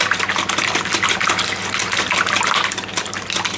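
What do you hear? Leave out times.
Wire whisk beating a runny mix of eggs, milk and melted butter in a ceramic bowl.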